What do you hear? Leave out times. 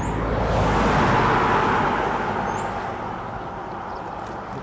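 A road vehicle passing by.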